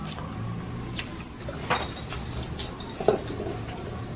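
Eating and food-handling sounds: scattered sharp clicks and taps, the loudest about one and a half and three seconds in, over a steady low background hum.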